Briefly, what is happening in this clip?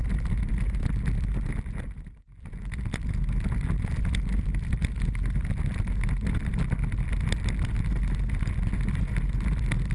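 Loud, steady low rumble and rattle of a bicycle-mounted camera shaking over cobblestones as the bike rides along, with wind on the microphone.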